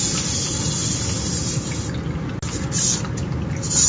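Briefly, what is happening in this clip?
Tabletop decorative water fountain running: water trickling and splashing into a pebble-filled bowl as a steady hiss that drops out briefly several times, over a low steady rumble.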